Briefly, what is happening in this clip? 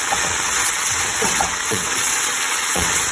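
Tuna and boiled potato frying in oil in a coated frying pan, sizzling steadily while a metal spoon stirs and scrapes with many small clicks.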